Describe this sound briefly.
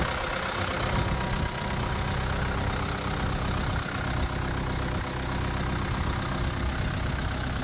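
A 1985 Ford 7610's four-cylinder turbo diesel engine idling steadily.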